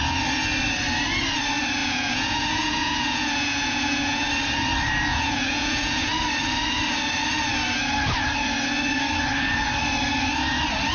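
Brushless motors and propellers of a GEPRC Cinelog 35 cinewhoop drone whining in flight, the pitch wavering up and down with the throttle. A brief tick about eight seconds in.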